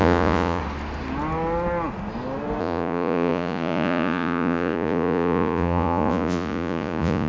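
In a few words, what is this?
cattle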